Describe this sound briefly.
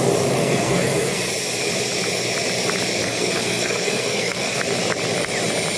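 Turbine-powered radio-controlled scale model Bell 412 helicopter flying low and setting down. A steady high turbine whine runs over the noise of the rotors.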